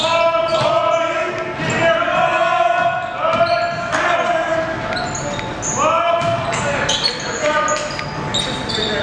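A basketball being dribbled on a hardwood gym floor during live play, with short high sneaker squeaks and voices calling out, echoing in the large gym.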